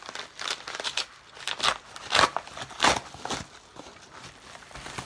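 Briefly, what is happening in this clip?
Yellow padded paper mailer being torn open along its tear strip and crinkled in the hands: irregular rips and rustles.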